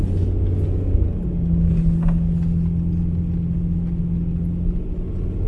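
Toyota Tacoma pickup driving on a snow-covered road, heard from inside the cab: a steady low engine and tyre drone. Its pitch steps up about a second in and drops back near the end.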